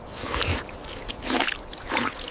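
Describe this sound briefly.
Water dripping and trickling from wet hands into a shallow pool.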